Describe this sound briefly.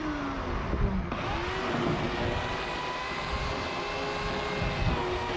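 Corded electric chainsaw cutting lengthwise into a thick wooden beam. Its motor pitch repeatedly dips and climbs back as the chain bogs down in the cut and frees up again.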